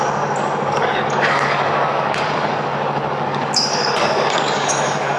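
Basketball game play: a ball bouncing on the court and short, high sneaker squeaks, clustered in the second half, over a steady background noise.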